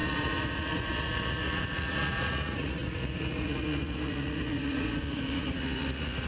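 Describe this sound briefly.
Aprilia RS 50's 50 cc two-stroke single-cylinder engine running on the move, with wind rush.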